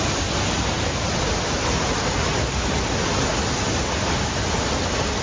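Floodwater pouring over the crest of an overflowing river causeway weir: a loud, steady rush of falling water.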